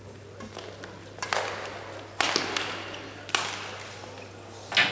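Badminton rackets striking a shuttlecock in a doubles rally: four sharp hits about a second apart, each echoing in the hall, the last and loudest about five seconds in.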